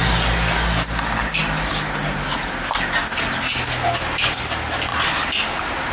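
A dog whining in a low, drawn-out moan that fades as it goes, with scattered light clicks and taps.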